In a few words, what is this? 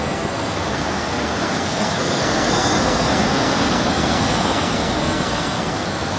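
ocean waves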